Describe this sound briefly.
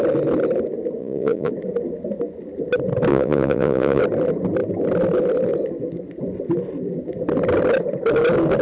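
Muffled underwater sound picked up by a camera over a reef.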